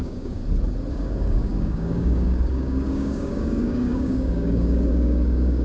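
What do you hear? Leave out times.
A car driving at low speed, heard from inside the cabin: a steady low rumble of engine and road noise.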